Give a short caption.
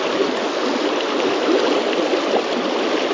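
Fast, shallow river water running over a stony riffle: a steady, even rushing close by.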